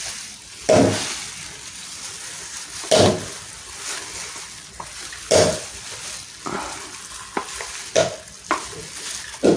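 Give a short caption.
Plastic gloves crinkling and a syringe stirring and knocking in a small plastic cup of liquid.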